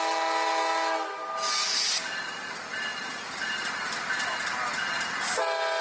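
Diesel freight locomotive's air horn sounding a chord of several notes, breaking off about half a second in and sounding again near the end. In between, the rumble of the passing train with faint clicking from its wheels on the rails.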